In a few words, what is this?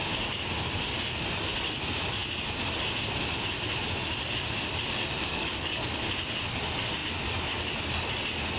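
train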